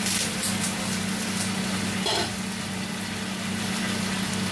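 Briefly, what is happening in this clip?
Chicken livers sizzling in a frying pan with a little added water, with a steady low hum underneath.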